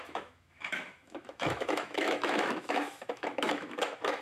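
Hard plastic parts of a ride-on toy knocking and clattering against each other as a plastic seat piece is fitted onto the body: a run of rapid knocks and rattles, with a dull thump a little before the middle.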